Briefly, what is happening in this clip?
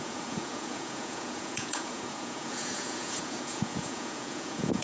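A few faint, sharp computer clicks over low room hiss.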